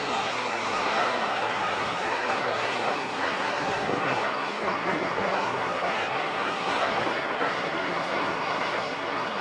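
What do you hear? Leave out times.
Fokker 100 jet's two rear-mounted turbofan engines running steadily at low power while the airliner taxis and lines up on the runway: an even, loud jet rush with no spool-up to take-off thrust.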